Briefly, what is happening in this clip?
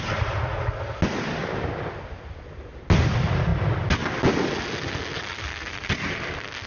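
Fireworks going off.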